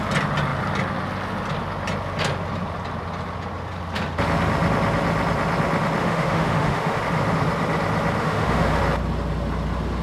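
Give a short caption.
Scania LS 85 Super truck's diesel engine running, with several shifts in engine level and pitch.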